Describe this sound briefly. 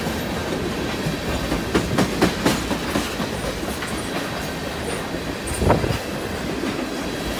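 Tank cars of a long CN freight train rolling past close by, a steady rumble with wheels clacking over rail joints.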